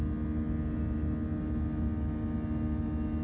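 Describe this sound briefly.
Airbus A320 airliner's wing-mounted jet engine running at climb thrust just after takeoff, heard inside the cabin as a loud, steady rush with a droning hum of several steady tones.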